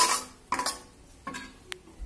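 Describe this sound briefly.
A short hiss as water goes into the hot masala in a stainless steel kadai.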